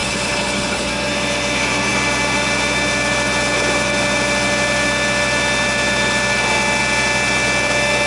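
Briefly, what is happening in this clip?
Massenza MI55 electric drilling rig running, its electric motors and hydraulic drive giving a low, steady hum with several steady tones and no diesel engine note.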